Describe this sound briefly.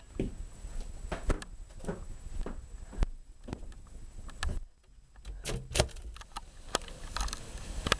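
Handling noise from a handheld camcorder being moved around.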